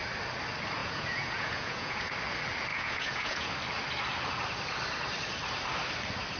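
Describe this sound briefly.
Forest ambience with a steady high insect drone, a few faint short chirps, and several small clicks or rustles.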